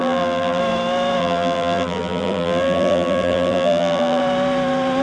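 FPV quadcopter's electric motors and propellers whining, heard close up from on board. The pitch holds steady, dips briefly about two seconds in as the throttle eases, then comes back up.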